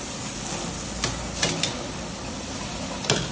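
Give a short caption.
A metal ladle clanking and scraping against a steel wok as vegetables are stir-fried, a dozen or so sharp irregular clacks over a steady frying hiss.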